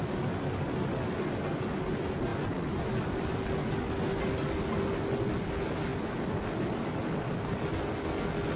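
Yamaha Mio scooter engine running at a steady cruising speed while riding, with wind buffeting the action-camera microphone.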